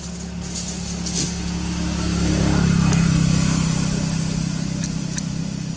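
A motor vehicle passing by: its engine hum swells to a peak about two and a half seconds in, then fades away.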